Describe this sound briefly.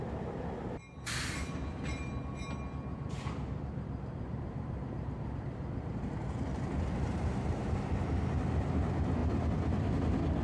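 Alco diesel locomotives on the move: a steady low rumble of diesel engines with the wheels rolling over the rails.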